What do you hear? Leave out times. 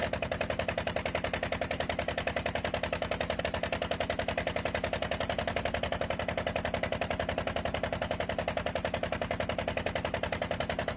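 Small ferry boat's engine running steadily at cruising speed, a loud, rapid, even knocking beat that does not change.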